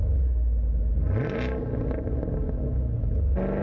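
Car engine running with a deep, steady exhaust drone, blipped once about one and a half seconds in. Near the end it cuts abruptly to a different engine note that revs up and back down.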